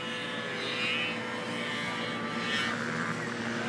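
Snowmobile engine running at speed, a steady whine that grows louder as the sled comes closer.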